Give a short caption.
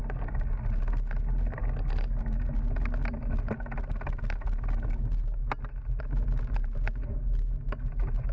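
Mountain bike riding down a rough dirt singletrack, heard through an action camera mounted on the bike or rider: a loud, steady low rumble of wind and vibration on the microphone. Many short rattles and knocks come through it as the bike bounces over roots and stones.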